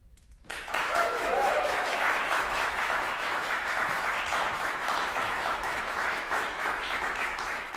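Audience applauding, beginning suddenly less than a second in after a brief silence and cut off abruptly at the end.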